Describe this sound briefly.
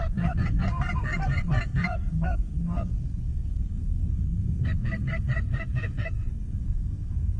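Canada goose calling.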